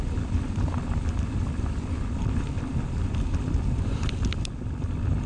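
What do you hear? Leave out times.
Wind rushing over the microphone and the rolling rumble of a bicycle riding over brick paving, with a few sharp clicks.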